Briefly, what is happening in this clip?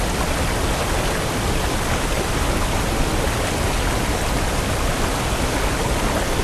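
A steady rushing noise with no distinct events.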